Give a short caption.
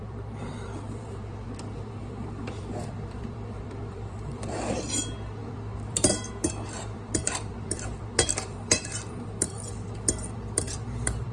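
Dishware clinking on a table.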